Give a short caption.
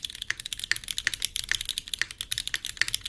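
Typing on a custom Qneko 60% mechanical keyboard: lubed, broken-in Cherry MX Red linear switches in an aluminium plate on a gummy O-ring mount, under GMK doubleshot ABS keycaps, on stacked desk mats.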